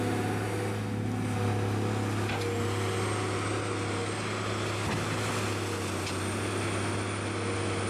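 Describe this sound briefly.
Caterpillar 345B L Series II excavator's diesel engine running steadily under load as the hydraulics swing the boom and work the bucket, its note shifting a little as the load changes. A thin high whine rises and falls in pitch a few times.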